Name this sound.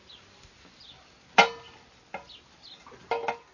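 skewers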